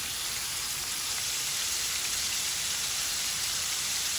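Flour-coated chicken pieces deep-frying in a kadai of hot oil: a steady, even sizzle of the oil bubbling around the pieces, like rain on a surface.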